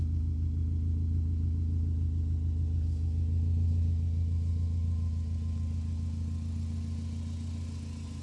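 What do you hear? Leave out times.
Honda Civic EM1's four-cylinder engine idling steadily.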